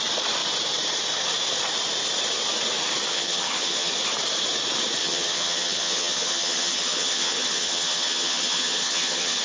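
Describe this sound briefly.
Steady high-pitched drone of an insect chorus, a continuous hiss with no change over the whole stretch.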